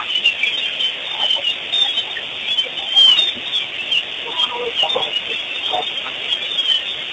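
A chorus of wild birds chirping continuously, with scattered lower calls now and then and one louder call a little past three seconds in.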